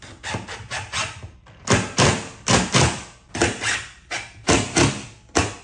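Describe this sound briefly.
Cordless DeWalt impact driver hammering screws through a thin sheet-metal wall-thimble plate into drywall anchors.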